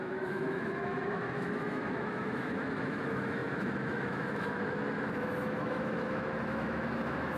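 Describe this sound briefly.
Korail Class 351000 electric multiple unit running in a tunnel: a steady loud rumble of wheels on rail, with a motor whine rising slowly in pitch as the train gathers speed.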